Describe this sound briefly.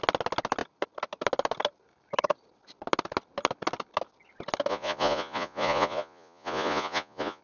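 A brass saw spine being worked onto a steel tenon-saw blade held in a vise.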